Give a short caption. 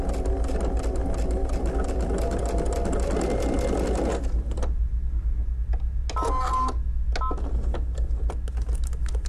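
Sewing machine stitching a seam in short runs.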